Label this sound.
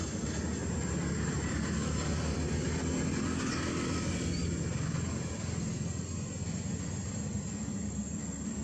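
engine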